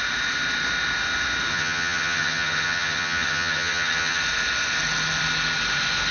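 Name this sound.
model locomotive sound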